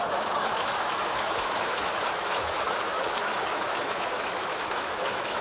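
A large theatre audience applauding: a dense, steady clatter of many hands clapping.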